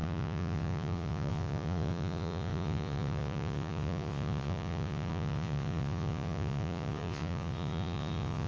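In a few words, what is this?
motorbike traffic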